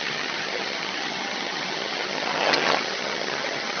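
Steady outdoor hiss like wind or moving water, with one brief louder rush of noise about two and a half seconds in.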